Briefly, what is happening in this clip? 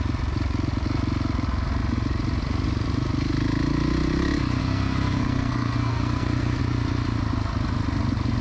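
Enduro motorcycle engine running steadily, its pitch rising and falling a little with the throttle.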